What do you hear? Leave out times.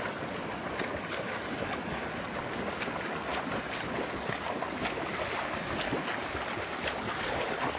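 Choppy sea water splashing and sloshing close to the microphone, with many small splashes from swimmers' arm strokes, and wind buffeting the microphone.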